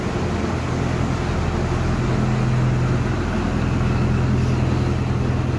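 A river passenger launch's engine running steadily, heard from on board as a constant low hum.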